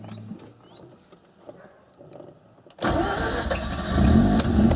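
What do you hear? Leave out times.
Scattered clicks and knocks.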